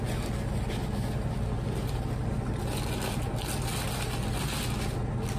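Paper food-basket liners and wrappers rustling and crinkling as hands dig into fries, the crinkling thickest in the middle of the stretch, over a steady low hum.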